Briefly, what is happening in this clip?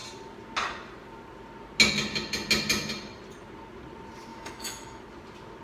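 Metal cookware clattering as a pot of quinoa is taken off the stove: a few light knocks.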